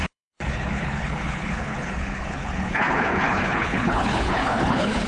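Diesel engine of a Yonggong tracked scrap material handler running steadily as it swings and lowers its grapple; the sound drops out for a moment just after the start, and from about halfway through the engine sound turns harsher and brighter.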